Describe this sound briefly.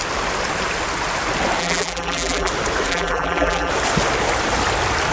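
A small mountain trout stream running over rocks: a steady rushing of water, with a few faint clicks.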